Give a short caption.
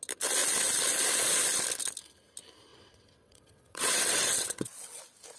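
Uncooked rice grains poured from a plate into a cooking pot, a hissing rattle of grains in two pours.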